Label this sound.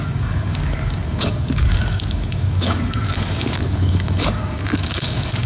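slime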